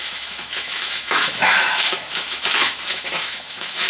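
Plastic packaging and tape being pulled and torn off a parcel: a few short, sharp rips and crinkles, the loudest about a second in.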